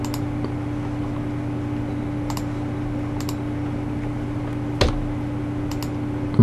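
A few quiet, scattered computer mouse clicks over a steady low electrical hum, with one louder click a little past four and a half seconds in.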